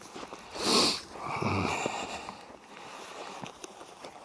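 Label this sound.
RC jet motor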